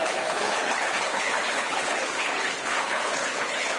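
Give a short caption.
Audience applauding steadily after a violin and piano performance ends.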